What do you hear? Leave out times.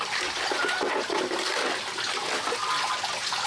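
Cleaver chopping a fresh bamboo shoot into small pieces, the blade knocking through onto a woven plastic sheet over concrete in a fast, uneven run of strokes, with a steady rushing hiss behind.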